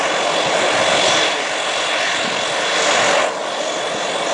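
Twin Pratt & Whitney Canada PW118-series turboprop engines of an Embraer 120 Brasilia running at taxi power: a steady propeller drone with a thin high turbine whine. The sound dips slightly about three seconds in.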